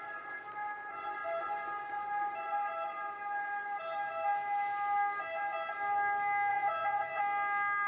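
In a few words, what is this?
ambulance siren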